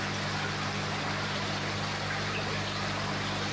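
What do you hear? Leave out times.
Steady running and trickling water in a koi pond, with a low steady hum underneath.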